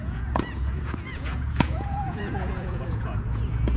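Tennis ball struck by rackets during a rally: three sharp pops, the loudest about two seconds in. Birds call repeatedly in the background.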